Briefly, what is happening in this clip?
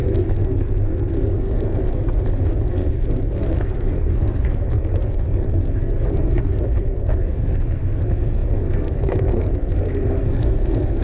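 Mountain bike being ridden over a rough trail: a steady loud rush of wind on the microphone and rolling tyres, with many small clicks and rattles from the bike.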